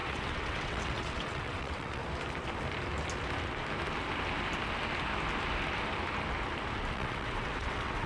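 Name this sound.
rain on roof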